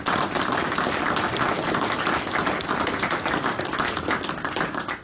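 Audience applauding, many people clapping together, stopping abruptly near the end.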